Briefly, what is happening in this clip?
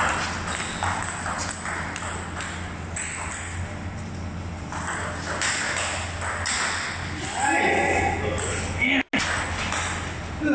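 Table tennis ball clicking back and forth off paddles and the table in a running rally, in a large hall.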